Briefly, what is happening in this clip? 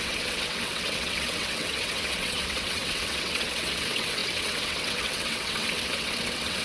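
Water feature running.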